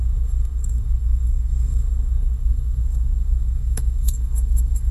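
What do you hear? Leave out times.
A steady low background rumble.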